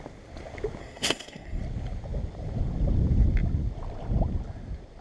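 Wind buffeting the microphone, a rumble that swells and fades, with one sharp click about a second in.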